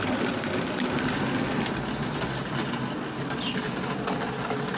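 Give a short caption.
OO gauge model train running on its track: the locomotive's small electric motor whirring, and the wheels clicking over the rail joints.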